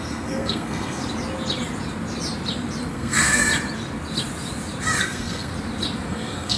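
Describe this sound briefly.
Birds calling: four louder, short calls spread through the stretch, over many faint high chirps.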